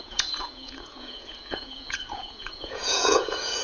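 Close mouth sounds of someone chewing a green chili: wet clicks and lip smacks, with a louder short breathy noise about three seconds in. Crickets chirp steadily in the background.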